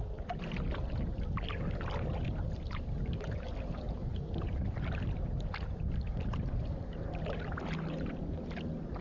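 Wind buffeting the microphone with a steady low rumble, over irregular splashes and drips of water around a kayak being paddled across choppy water.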